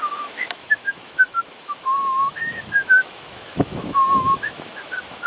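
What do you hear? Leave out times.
A person whistling a tune.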